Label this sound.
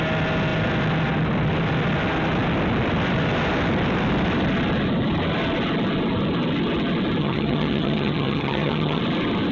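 RC airplane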